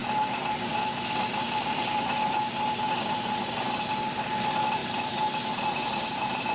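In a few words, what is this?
lathe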